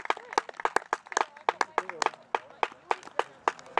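A few spectators clapping by hand: sharp, uneven claps, about six a second, that stop suddenly at the end.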